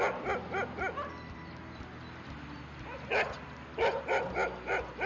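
A medium-sized dog barking in two quick runs of several short barks each, with a pause of about two seconds between them.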